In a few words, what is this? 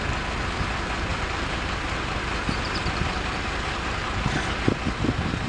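wind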